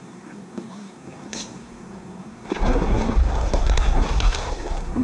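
Water sloshing and splashing close to the microphone for about three seconds, starting about halfway in, with many small knocks and a low rumble; before it, only faint background with a single click.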